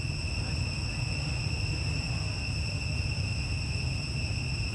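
Steady chorus of forest insects, a continuous high-pitched drone that never breaks, over a low rumble.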